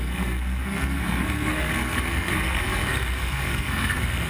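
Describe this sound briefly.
Street stock race car's engine at racing speed, heard on board: loud and continuous, its pitch repeatedly rising and falling as the car accelerates and lifts around the oval.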